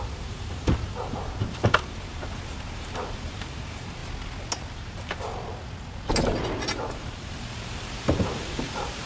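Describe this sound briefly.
Scattered clicks, knocks and light rattles of hand tools being handled and a stepladder being climbed, with no power tool running.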